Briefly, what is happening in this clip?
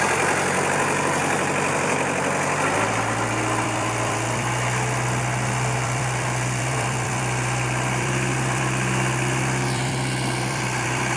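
Daedong L3502 compact tractor's diesel engine running steadily.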